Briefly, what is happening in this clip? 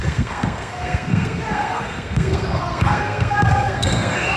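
Indoor basketball game in a reverberant gym: a ball bouncing on the hardwood court, with short high squeaks of sneakers several times, under steady voices of players and spectators.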